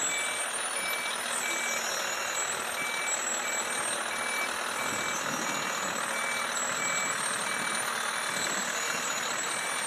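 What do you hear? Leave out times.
Heavy truck diesel engine running with an uneven low rumble.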